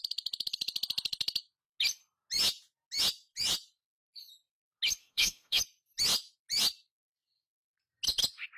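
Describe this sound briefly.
Long-tailed shrike (pentet) singing.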